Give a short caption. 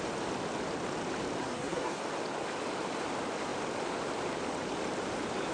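Steady rushing noise of floodwater and wind.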